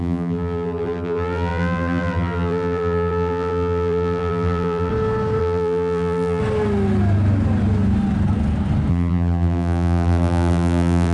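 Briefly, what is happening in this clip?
Hot rods and classic cars driving past with their engines running.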